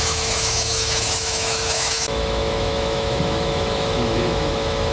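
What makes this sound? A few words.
air blow gun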